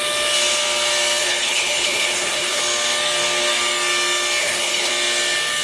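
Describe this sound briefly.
Table saw running with a steady whine.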